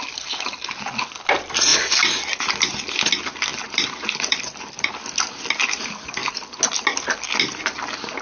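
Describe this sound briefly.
Close-miked eating sounds of two people: wet chewing, lip smacks and bites into sauced fried chicken drumsticks.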